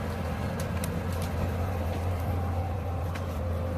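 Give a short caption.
Tracked excavator's diesel engine running with a steady low hum, with scattered sharp clicks and knocks.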